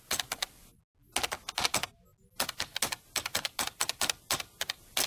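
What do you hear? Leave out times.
Computer keyboard typing: sharp key clicks in uneven runs, broken by short pauses.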